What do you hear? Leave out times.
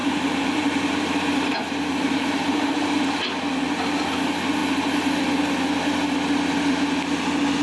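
Komatsu PC200 hydraulic excavator's diesel engine running steadily under load as the arm digs and dumps garbage.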